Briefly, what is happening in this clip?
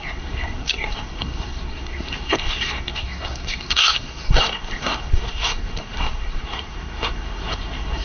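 A person chewing handfuls of tempe penyet with fried rice vermicelli, eaten by hand, with many small mouth clicks.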